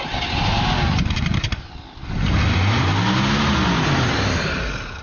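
1974 Chevy pickup engine cranking and sputtering with a quick run of sharp pops, then catching and revving up and back down before it dies near the end. The ignition timing is being set and is judged too far advanced.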